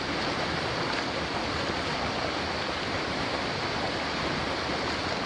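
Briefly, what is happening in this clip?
Steady rushing water, like a flowing creek or cascade.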